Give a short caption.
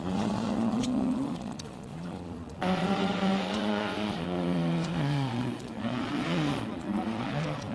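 Rally car engines revving hard and lifting off again and again on a tight gravel slalom course.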